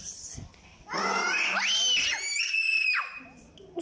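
A child screams: a very high-pitched shriek that starts about a second in, rises, and holds for about two seconds before breaking off.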